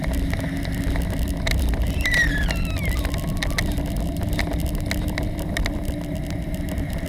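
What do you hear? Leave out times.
Steady loud rumble of riding along a street: wind buffeting the microphone and wheels rolling on the road surface, with a steady low hum running under it.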